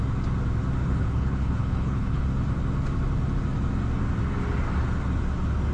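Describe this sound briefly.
Truck engine running steadily at cruising speed, with road noise, heard from inside the cab.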